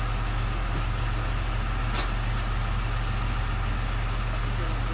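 Steady low engine hum of an idling vehicle, with a couple of faint clicks a little over two seconds in.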